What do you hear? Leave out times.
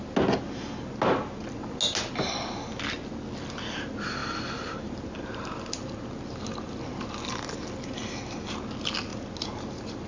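Close-up eating sounds: a piece of Popeyes spicy fried chicken is bitten into and chewed, the crispy breading crackling faintly.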